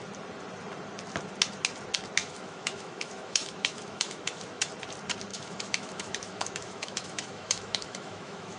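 Hands patting and pressing raw spiced beef mince into a flat chapli kabab patty between the palms: a run of short, sharp pats, about three or four a second, from about a second in until near the end. A steady background hiss runs underneath.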